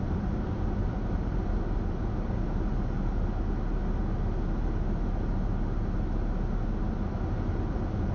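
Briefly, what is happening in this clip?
Steady engine and road noise from a car being driven.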